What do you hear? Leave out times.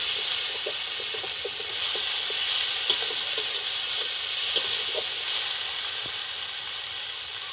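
Food sizzling in hot oil in an iron kadai, stirred and scraped with a spatula.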